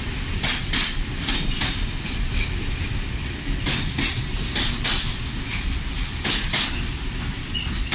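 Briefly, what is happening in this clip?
Intermodal container train hauled by a Bombardier Traxx E186 electric locomotive passing close by: the locomotive goes past first.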